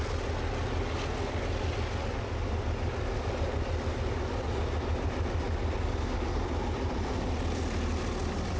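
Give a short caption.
An engine running steadily, a low drone that holds level without a break.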